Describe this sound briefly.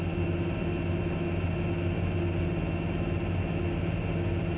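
Farm tractor engine running steadily under way, heard from the cab.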